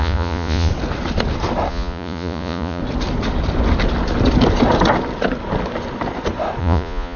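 Mountain bike riding down a dirt singletrack trail: the tyres rolling and crunching over the ground, with frequent sharp clicks and rattles from the bike, loudest about five seconds in.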